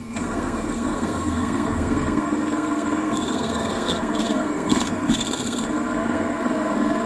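A single brushless motor of a 5-inch FPV race quad spinning steadily at low throttle on a Betaflight motor test: a steady whine made of several even tones that starts under half a second in.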